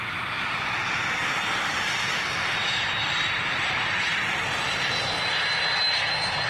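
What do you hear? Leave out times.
Twin turbofan engines of a Cessna 560 Citation business jet running up for takeoff.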